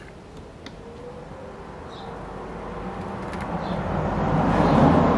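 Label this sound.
vehicle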